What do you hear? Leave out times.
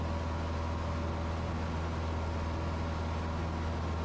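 Cessna 162 Skycatcher's Continental O-200 four-cylinder engine and propeller at full takeoff power, a loud steady drone heard from inside the small cabin through the takeoff roll and climb-out.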